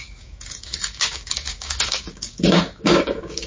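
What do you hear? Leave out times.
Thin plastic bag of diamond-painting drills crinkling and rustling as it is handled and pulled at, in irregular crackly bursts with short pauses.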